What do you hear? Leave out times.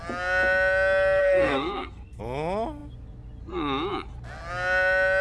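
Cattle mooing.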